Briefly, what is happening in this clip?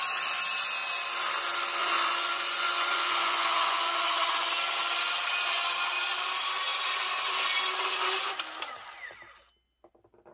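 Makita 3-3/8-inch cordless circular saw starting up.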